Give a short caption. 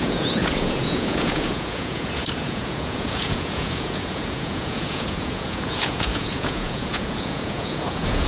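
Outdoor ambience with scattered short bird chirps and a few clicks and light knocks from a tent being pitched.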